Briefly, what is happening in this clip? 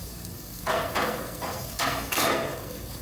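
Steaks sizzling steadily on a gas grill's grates over open flame.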